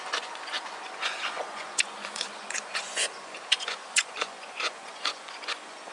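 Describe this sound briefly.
Close-miked chewing of gukbap.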